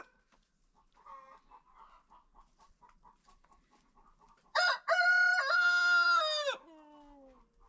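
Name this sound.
rooster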